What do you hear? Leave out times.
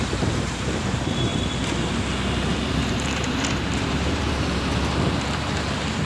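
A motor vehicle heard from inside as it drives through city traffic.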